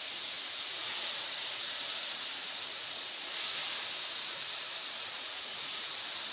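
Octopus tentacles and soffritto sizzling in a hot pan over a high flame, a steady high hiss as they begin to brown.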